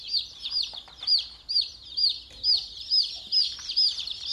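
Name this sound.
chick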